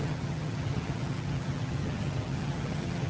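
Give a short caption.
Ambient noise of an underground railway station: a steady low rumble and hiss over a strong low hum, holding an even level.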